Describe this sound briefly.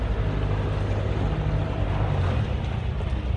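JCB 535-125 telehandler's diesel engine idling steadily.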